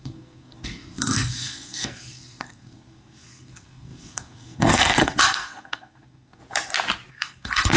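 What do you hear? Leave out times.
Small neodymium magnetic balls clicking and snapping together as blocks of them are handled and set in place, with a paper card scraping against them as it slides. Sharp clicks come in irregular clusters, with short pauses between them.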